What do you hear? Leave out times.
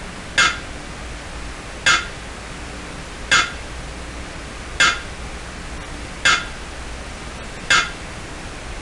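Hammer striking metal.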